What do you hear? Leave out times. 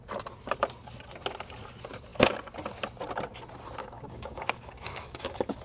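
Irregular clicks, taps and rustling of plastic intake parts and hoses being handled and unclipped in an engine bay.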